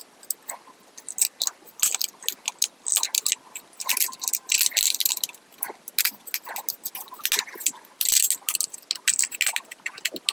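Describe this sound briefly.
Screwdriver turning the small screws of socket modules on a plastic switch board plate: scattered clicks, taps and scrapes of metal on plastic, coming in clusters with short pauses between.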